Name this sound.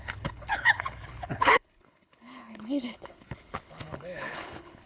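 footsteps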